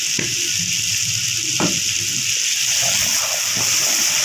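Onion-tomato masala, wet with a splash of water, sizzling steadily as it fries in a pot. A wooden spoon stirs and scrapes through it, with two short sharp knocks in the first two seconds.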